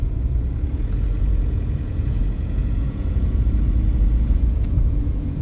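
Steady low rumble of a car on the move, its engine and tyre noise heard from inside the cabin.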